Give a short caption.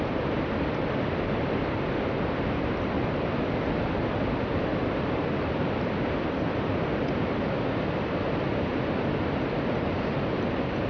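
Steady, unbroken rushing of water pouring over a river weir.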